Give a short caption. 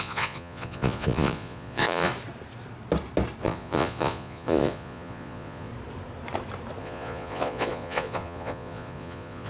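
Metal clinks and knocks from hand work on a TH400 transmission case on a steel bench.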